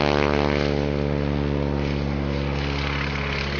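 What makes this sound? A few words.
propeller plane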